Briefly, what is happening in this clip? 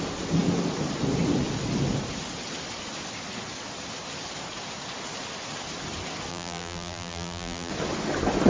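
Steady heavy rain with three rolls of thunder.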